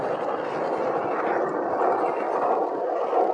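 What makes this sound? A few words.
skateboard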